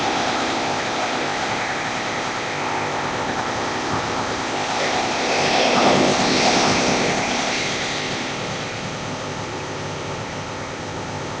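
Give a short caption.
Ocean surf.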